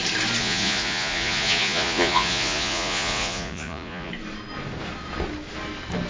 Ascolto il tuo cuore, città. I listen to your heart, city. Several Chapters **SCROLL DOWN FOR ALL RECORDINGS - “La flânerie après quatre mois aux temps du COVID19”: Soundwalk
“La flânerie après quatre mois aux temps du COVID19”: Soundwalk
Chapter CXVI of Ascolto il tuo cuore, città. I listen to your heart, city
Friday, July 10th, 2020. Walking in the movida district of San Salvario, Turin; four months after the first soundwalk during the night of closure by the law of all the public places (at 6 p.m.: March, 10th) due to the epidemic of COVID19.
Start at 10:21 p.m., end at h. 10:59 p.m. duration of recording 38’19''
As binaural recording is suggested headphones listening.
The entire path is associated with a synchronized GPS track recorded in the (kml, gpx, kmz) files downloadable here:
Go to Chapter I, March 10th start at 7:31 p.m., end at h. 8:13 p.m. duration of recording 40'45''. Different hour but same sun-time as on March 10th sunset was at 6:27 p.m., today, July 10th is at 9:17 p.m.
Piemonte, Italia